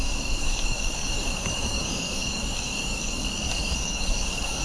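Steady, high-pitched chorus of crickets or similar insects, over an uneven low rumble of the camera being handled and moved.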